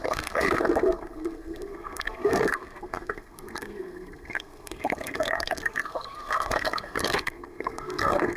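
Ocean water sloshing and splashing over a handheld camera as a wave breaks over it and it dips in and out of the surf, with muffled gurgling while it is under. There are several loud splashes, the strongest a little under half a second in, about two seconds in, and between six and a half and eight seconds in.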